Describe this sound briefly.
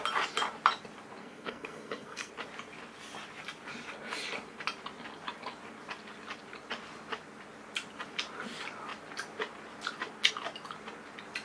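Close-miked eating sounds: chewing food, with chopsticks and a spoon clicking against a bowl.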